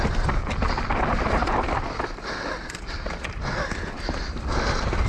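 Mountain bike descending fast on a dirt trail: tyres rolling and skidding over the dirt, with constant clattering of the chain and frame over bumps and wind buffeting the helmet-mounted microphone.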